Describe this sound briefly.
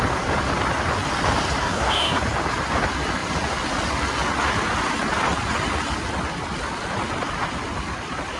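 Motorcycle being ridden through traffic.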